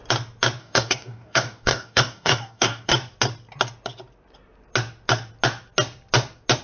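Ball-peen hammer tapping on the inside of a Jawa motorcycle's metal headlight bucket, flattening a dent: even, sharp taps about three a second, pausing briefly a little past halfway. A low steady hum runs underneath.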